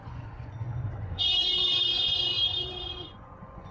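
A loud, steady, buzzing horn-like tone starts about one and a half seconds in, holds for about two seconds, then tails off.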